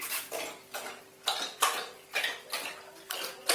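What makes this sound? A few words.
dog drinking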